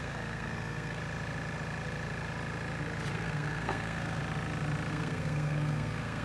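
Engine of the concrete-pouring machinery running steadily at an even pitch, with a steady high whine above the drone. A faint click about four seconds in.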